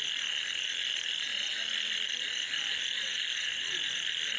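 A steady night chorus of frogs, a continuous high-pitched calling with scattered lower croaks.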